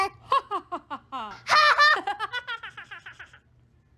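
Put-on, deliberately faked laughter: a run of short laughing bursts that grows thinner and stops about three and a half seconds in.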